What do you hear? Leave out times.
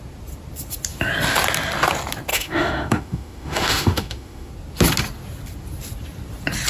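Craft supplies being handled on a desk.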